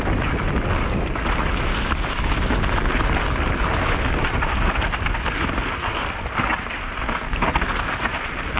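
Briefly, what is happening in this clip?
Mountain bike descending a rough dirt trail at speed: a steady, loud rumble of wind on the microphone and tyres over dirt and rock.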